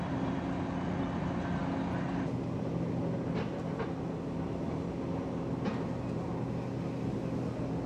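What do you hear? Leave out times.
Fire apparatus engine running steadily, a deep even drone. A few short knocks and clatters come over it.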